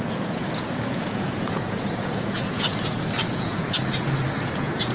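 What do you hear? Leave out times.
Small birds splashing as they bathe in shallow water: light pattering, with a few short sharp sounds standing out, over a steady low background hum.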